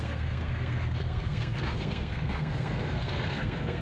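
A 4x4 jeep driving, heard from inside its cabin: a steady low engine rumble under an even rushing road-and-wind noise.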